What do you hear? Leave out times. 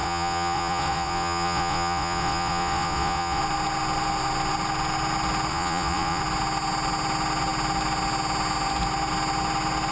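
Onboard sound of an Align T-Rex 550E electric radio-controlled helicopter in flight: a steady, high-pitched whine from the motor and gears over rushing wind and vibration noise, its pitch holding almost constant.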